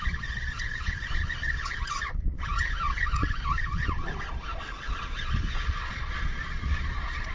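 Wind buffeting the microphone, a steady low rumble throughout, with a faint high wavering sound above it in the first half.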